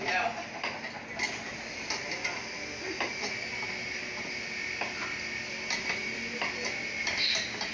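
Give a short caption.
Wrench turning the centre screw of a three-jaw bearing puller: irregular metallic clicks and scraping as the worn bearing is drawn off the alternator shaft.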